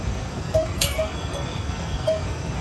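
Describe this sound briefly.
Steady rain falling, an even hiss.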